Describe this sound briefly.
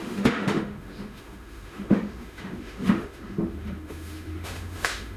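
Metal clanking and rattling.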